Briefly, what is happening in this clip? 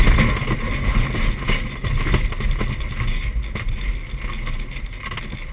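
ASK-21 glider's ground roll on a grass airfield, heard from inside the cockpit: the main wheel rumbles and knocks over the turf with airflow noise, fading steadily as the glider slows to a stop.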